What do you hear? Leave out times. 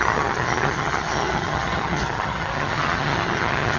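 Steady motor-vehicle noise: an engine running evenly, with no revving or sudden events.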